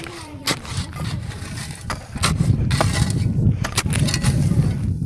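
Shovel and ketmon hoe digging dry, stony soil: irregular sharp strikes and scrapes of metal blades into the earth.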